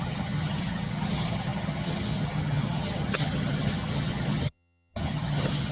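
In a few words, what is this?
background noise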